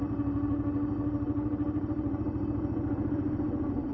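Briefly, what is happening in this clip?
Engine of the vehicle carrying the camera running steadily while it drives along: an even, fast low pulsing under a steady hum, with no revving or gear change.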